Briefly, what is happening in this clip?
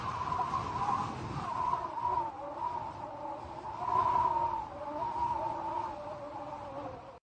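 A chorus of howling canines, several long wavering howls overlapping.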